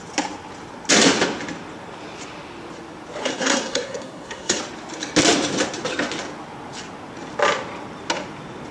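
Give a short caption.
Crates and waste thrown by hand into the metal bed of a caged tipper truck: a run of irregular bangs and clatters, about seven loud ones, some trailing off in rattling.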